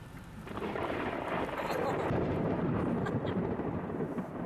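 Thunder rumbling, swelling about a second in and staying loud, with rain falling.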